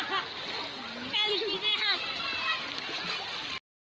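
Children's high voices shouting and calling out over water splashing in a swimming pool. The sound cuts out suddenly near the end.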